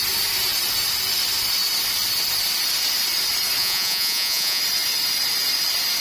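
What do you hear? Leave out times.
Band sawmill blade ripping lengthwise through a 5-metre keruing hardwood log. The saw runs with a steady high whine over machine noise, its pitch sagging a little and coming back a couple of times.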